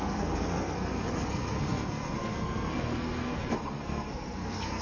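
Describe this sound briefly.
Onboard sound of a Sodi rental go-kart at racing speed.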